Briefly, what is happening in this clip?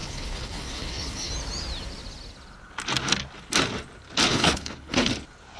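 Steady outdoor hiss with a small songbird singing short phrases over and over.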